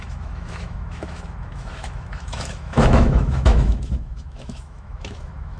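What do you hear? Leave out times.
Knocks, clunks and rustling as a power seat is handled and lifted out through a truck door.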